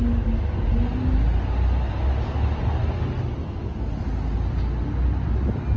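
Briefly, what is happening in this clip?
DSB IC3 (Litra MF) diesel multiple unit running through the station with a deep diesel rumble.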